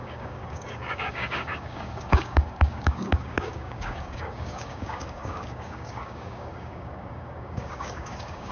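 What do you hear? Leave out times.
Dogs at rough play: a brief whine.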